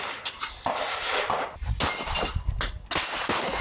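A string of gunshots at an outdoor shooting range, sharp, irregularly spaced cracks, with the loudest about two seconds in.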